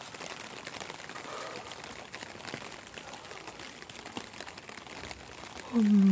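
Rain pattering steadily on a clear plastic umbrella, many small irregular drop ticks, with footsteps on wet pavement. Near the end a short, loud tone falls in pitch over about half a second.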